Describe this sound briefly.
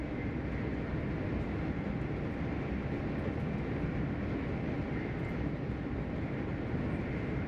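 Steady cabin noise of a Spanish AVE high-speed train running at about 185 mph (300 km/h): an even, constant rushing noise with faint steady hums.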